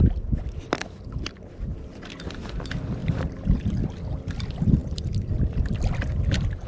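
Wind buffeting the microphone in uneven gusts, a low rumble that swells and eases, with faint scattered clicks over it.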